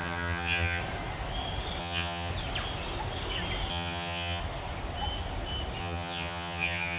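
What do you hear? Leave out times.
Outdoor birdsong from several birds: many short chirps and whistles, with a steady high-pitched drone underneath.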